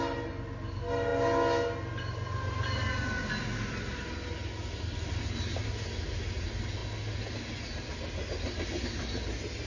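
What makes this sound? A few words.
freight train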